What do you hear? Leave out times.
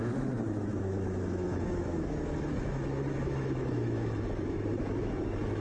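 Yamaha Blaster ATV's two-stroke single-cylinder engine under way on a dirt trail, revving up and easing off again and again as the throttle is worked.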